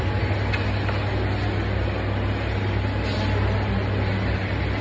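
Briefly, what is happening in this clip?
Steady low electrical hum with an even hiss behind it, unchanging throughout: room background noise.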